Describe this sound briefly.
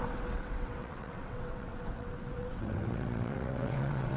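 Road traffic passing.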